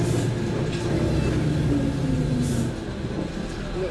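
Engine and road noise of a moving motor vehicle heard from inside the cabin, a steady low hum that drops in level and pitch about three seconds in as the vehicle eases off. Two short hisses cut through, one near the start and one a little past halfway.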